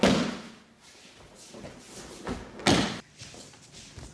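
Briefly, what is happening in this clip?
Aikido breakfalls.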